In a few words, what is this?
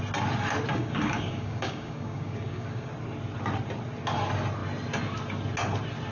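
cookware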